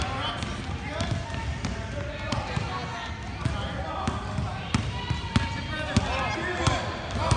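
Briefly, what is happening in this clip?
Basketballs bouncing on a gym's hardwood floor amid the chatter of players and spectators.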